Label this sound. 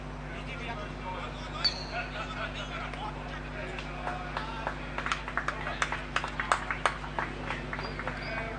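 cricket bat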